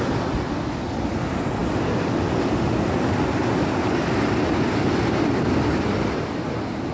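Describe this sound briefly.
Sea surf washing steadily with wind buffeting the microphone.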